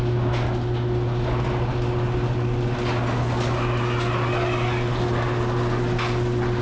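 LiftMaster garage door opener running, raising a sectional garage door: a steady motor hum with a few light clicks from the moving door.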